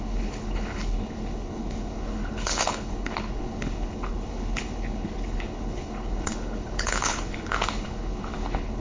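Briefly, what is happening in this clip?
Close-miked eating sounds: chewing and crunching.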